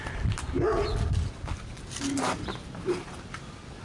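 A dog barking a few times, with short clicks and knocks in between.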